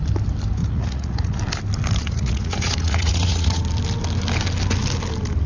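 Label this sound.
plastic wrap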